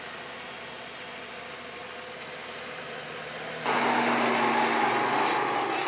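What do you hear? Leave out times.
Case Puma 185 tractor's six-cylinder diesel running steadily under load, pulling a six-furrow Kuhn Manager plough.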